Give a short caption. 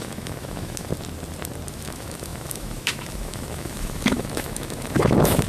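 Small fire on a die-cast toy car crackling with scattered pops.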